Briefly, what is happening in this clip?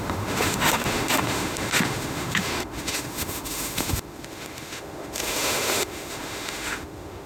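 A drill boring a hole through a wooden stick, with a faint buzz, among many short scrapes, clicks and taps of handling the wood.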